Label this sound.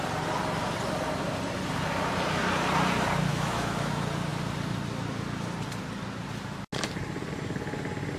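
vehicle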